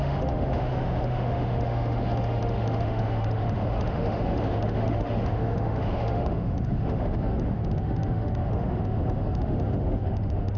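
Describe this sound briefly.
Motorcycle engine running at a steady cruise under heavy wind and road rush.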